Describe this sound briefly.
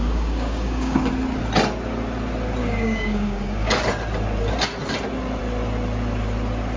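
Caterpillar tracked excavator's diesel engine running steadily under load as the hydraulics work the boom and bucket, the pitch shifting briefly now and then as the arm moves. Repeated sharp knocks and clanks from the bucket and arm as it dumps and digs soil.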